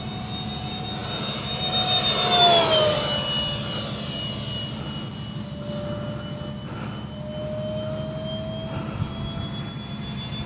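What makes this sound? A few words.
RC jet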